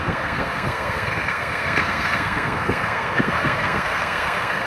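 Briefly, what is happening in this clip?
Claas combine harvester with a maize header running while harvesting corn: a steady engine and threshing drone with a faint constant hum underneath.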